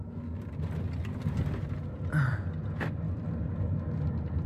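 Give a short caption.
Minivan driving, heard from inside the cabin.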